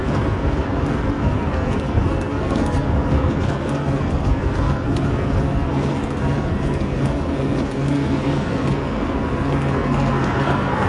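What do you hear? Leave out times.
Steady wind and road noise on the microphone of a camera riding on a moving bicycle along a town road, with traffic noise.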